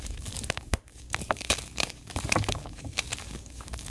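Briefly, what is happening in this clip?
Blocks of plain gym chalk being crushed and crumbled: dense crunching and crackling with a few sharp snaps.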